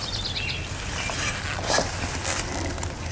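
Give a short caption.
Shovel work in soft, mulched garden soil.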